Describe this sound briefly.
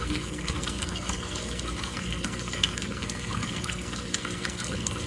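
Steady trickle of water circulating in a fish spa pool, over a low steady hum.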